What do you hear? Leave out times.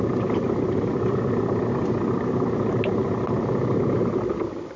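Fishing boat's outboard motor running steadily.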